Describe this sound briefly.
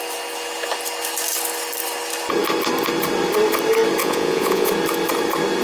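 Chef's knife chopping green onions on a bamboo cutting board.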